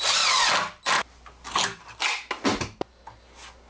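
DeWalt cordless impact driver driving a wood screw through aluminum extrusion framing into a wood block. It runs in one loud burst with a falling pitch in the first second, followed by several short blips and knocks.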